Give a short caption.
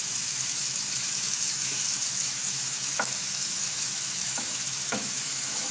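Sliced mushrooms and chicken pieces frying in butter in a nonstick pan.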